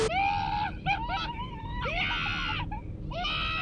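A man screaming in fright over and over: four long, high-pitched screams about a second apart. A short hiss with a steady tone is heard at the very start.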